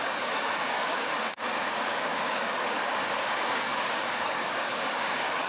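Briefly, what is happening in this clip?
Steady rushing hiss of a jet fountain's spray falling back into the pond, broken by a few momentary gaps.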